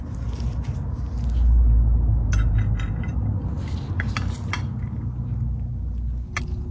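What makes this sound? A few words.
metal parts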